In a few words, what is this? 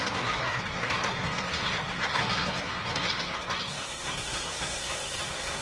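steam engine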